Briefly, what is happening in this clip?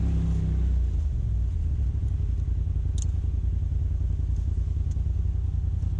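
Side-by-side UTV engine running under way on a rough trail.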